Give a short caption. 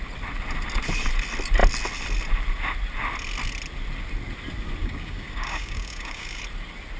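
Water sloshing and splashing against the hull of a small Walker Bay 10 sailing dinghy under way, with wind rumbling on the microphone.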